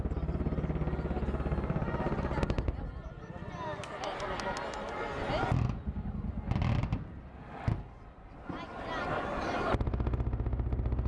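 Two long bursts of rapid gunfire, one at the start and one near the end, with scattered sharp bangs between them. This is mock air-defence fire in a naval exercise as aircraft make an attack run over warships.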